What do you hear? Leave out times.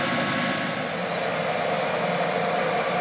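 John Deere 8RX 370 four-track tractor's diesel engine running steadily, with a steady whine over the engine note.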